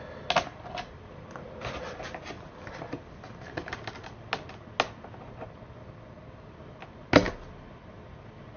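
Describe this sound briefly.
Handling noise as a carbon-fibre glider wing is worked off its fuselage and a paper sheet is peeled away from the joint.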